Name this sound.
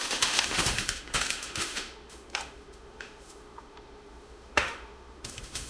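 handling items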